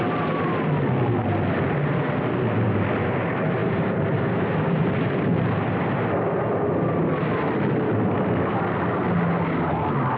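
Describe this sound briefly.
Propeller warplanes' piston engines running in numbers, a dense, steady engine noise with a falling pitch again and again as planes pass or dive.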